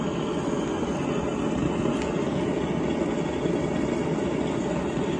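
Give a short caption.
A handheld gas blowtorch blasting a steady, loud flame onto slices of salt-cured pork belly to sear them.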